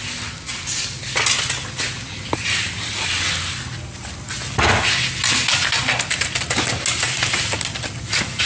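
A young macaque scrambling off a person and onto a wooden chair: a sharp knock about four and a half seconds in, then a run of light clicks and knocks.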